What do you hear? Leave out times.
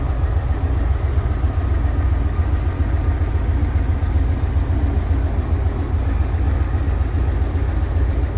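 Classic VW Bus's rear-mounted air-cooled flat-four engine idling steadily with a fast, even low throb.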